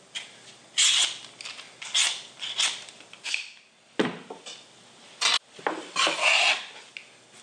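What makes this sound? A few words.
vegetable peeler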